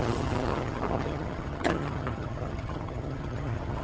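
Wind buffeting the microphone over choppy sea water, with a steady low rumble underneath and one sharp slap about two seconds in.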